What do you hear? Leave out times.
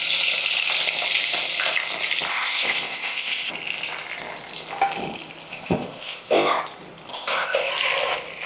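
Boiled, squeezed bitter gourd pieces deep-frying in hot oil.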